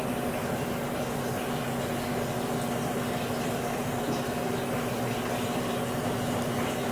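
Steady low mechanical hum of running equipment, holding one unchanging pitch throughout.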